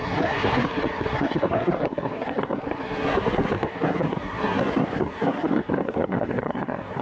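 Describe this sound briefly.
Boeing 737-800's CFM56-7B turbofan engines at approach power: a loud, steady rush as the jet comes in.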